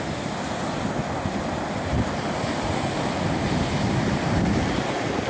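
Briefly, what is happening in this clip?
Ocean surf: waves breaking and washing up a sandy beach in a continuous wash that swells and eases, with wind buffeting the microphone at times.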